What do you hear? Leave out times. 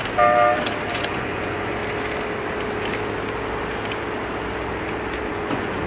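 Steady city street traffic noise.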